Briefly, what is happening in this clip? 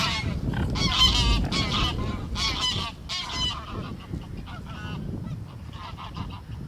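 A small flock of Canada geese flying over, honking repeatedly.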